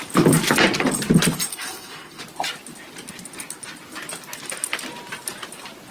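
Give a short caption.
Several dogs play-wrestling on a wooden deck.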